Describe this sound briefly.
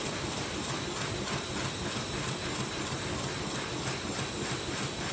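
High-speed cardboard laminating machine running: a steady dense clatter of rapid, regular clicking over continuous machine noise, with a thin high whine.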